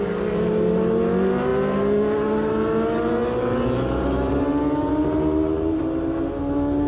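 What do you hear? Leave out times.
Kawasaki ZX-6R inline-four sport bike engine at full throttle on track.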